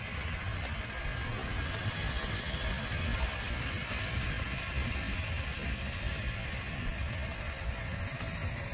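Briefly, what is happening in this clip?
Traxxas TRX-4 RC truck's electric motor and gear drivetrain whirring and ratcheting as it is driven over rough ground.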